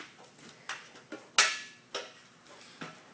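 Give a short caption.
Scattered sharp knocks and clicks of a DeWALT chop saw and its cord being handled on a concrete floor.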